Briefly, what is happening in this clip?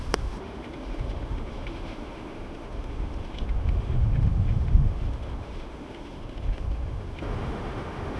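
Fish fillets sizzling and crackling in hot oil in a frying pan over a campfire.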